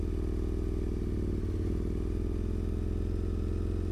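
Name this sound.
motorcycle engine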